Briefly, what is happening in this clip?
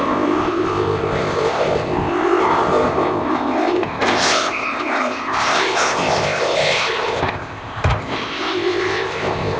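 V8-swapped Nissan 200SX S13's GM LS7 engine revving hard while drifting.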